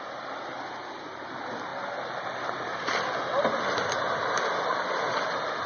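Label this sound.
water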